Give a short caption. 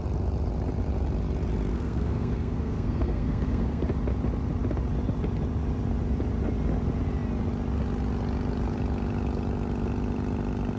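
Two Harley-Davidson touring motorcycles' V-twin engines running steadily at road speed, loud and continuous.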